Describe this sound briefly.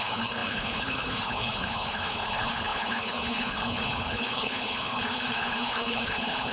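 The six brushless motors and propellers of a DJI F550 Flame Wheel hexacopter running in flight, heard loud and close from a camera mounted on the frame. The pitch holds steady.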